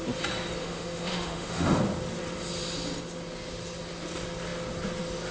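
A metal-framed chair scraping briefly on the stage floor about one and a half seconds in, as it is pulled out and sat on. A few light knocks come before it, over a steady low hum.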